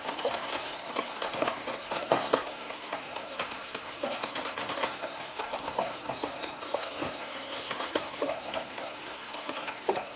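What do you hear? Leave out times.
Wire whisk beating thickening custard fast in a stainless steel bowl: a rapid, continuous run of scraping and clicking as the wires hit the metal. The fast beating keeps the thickening custard from scorching on the bottom and forming lumps.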